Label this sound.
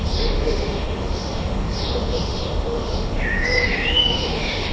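bird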